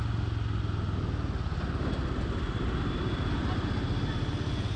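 Royal Enfield Himalayan's single-cylinder engine running steadily at low road speed, a pulsing low rumble heard from the rider's position.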